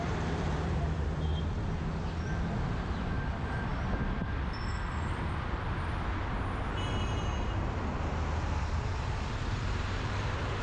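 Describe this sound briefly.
Steady city street traffic: buses and cars running past close by, a continuous din of engines and tyres.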